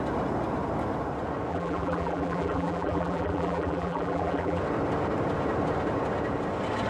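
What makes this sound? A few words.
diesel locomotive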